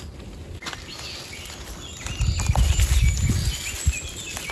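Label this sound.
plant rustling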